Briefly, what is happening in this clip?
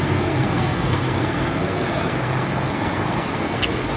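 Steady road traffic with a low engine hum, and a few light clicks of a plastic spoon against a foam food box.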